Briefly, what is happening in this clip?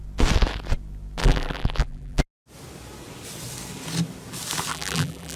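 Slime being worked by hand.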